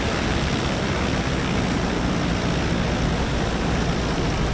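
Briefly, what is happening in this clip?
Engine and propeller of a Just Aircraft SuperSTOL XL running steadily, heard from aboard in flight.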